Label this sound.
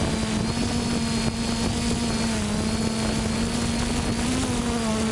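drone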